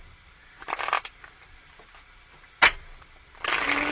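A deck of tarot cards being shuffled by hand: soft scuffs of cards sliding, a sharp tap a little before three seconds in, then a riffle shuffle near the end with the cards fluttering together in a rapid burst.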